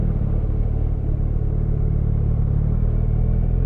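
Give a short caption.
Yamaha FZ1N motorcycle's inline-four engine running steadily at low revs while the bike rolls slowly between lanes of stopped traffic.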